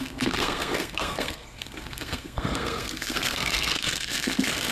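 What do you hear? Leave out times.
Gimbal box packaging being handled.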